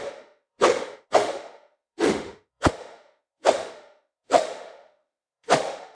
Combat Whoosh 2021
bamboo, combat, stick, fight, whoosh, woosh, attack